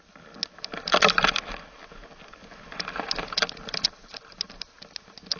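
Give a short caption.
Handling noise from an action camera on a hand-held pole while riding through powder snow: crackling rubs and scattered sharp knocks over a steady hiss.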